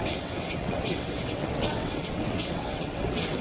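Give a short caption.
Stationary mill steam engine running.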